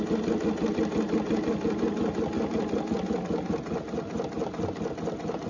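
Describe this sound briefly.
Domestic Bernina sewing machine stitching continuously in free-motion ruler quilting.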